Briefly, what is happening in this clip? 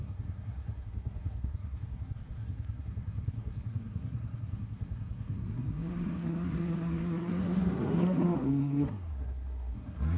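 Side-by-side UTV engine running at low, steady revs.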